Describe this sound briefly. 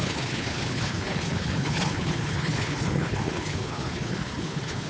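Outdoor street background noise: a steady low rumble, with faint voices in the background.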